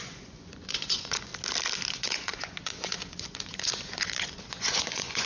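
Shiny foil wrapper of a baseball card pack crinkling and tearing as it is slit and pulled open by gloved hands. There is one sharp crackle just after the start, a short pause, then an irregular run of crinkles from about a second and a half on.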